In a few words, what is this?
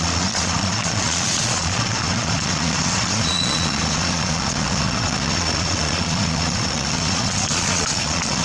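ambient noise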